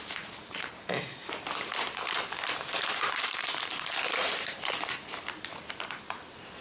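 Clear plastic bag of dog treat sticks crinkling as it is handled, a run of sharp crackles that is loudest about three to four seconds in and fades near the end.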